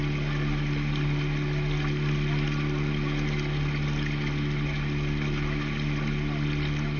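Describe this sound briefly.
Motorboat engine running steadily at cruising speed, a constant hum, with water rushing and splashing in the wake along the hull.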